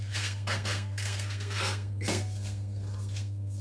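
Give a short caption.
Small steel bowls and utensils being handled on a kitchen counter, giving a few light taps and clinks at irregular moments, over a steady low hum.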